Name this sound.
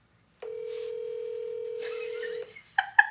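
phone ringback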